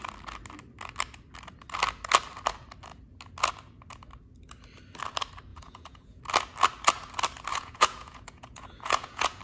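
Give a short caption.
Plastic Rubik's Cube layers being twisted by hand, clacking in quick runs of several turns with short pauses between. A single louder clack comes late on.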